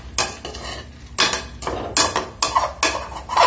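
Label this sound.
spatula stirring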